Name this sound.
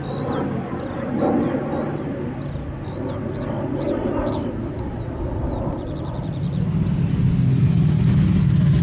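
armoured vehicle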